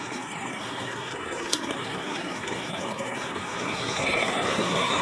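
Steady rushing of water spilling into the canal over a weir or overflow, getting slightly louder toward the end. A single short click about one and a half seconds in.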